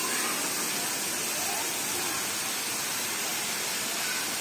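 Steady rush of water running down waterpark slides, with faint voices in the background.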